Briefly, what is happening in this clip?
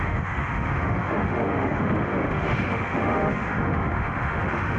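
Corvette V8 engine in a 1934 Packard restomod idling steadily, just after being started.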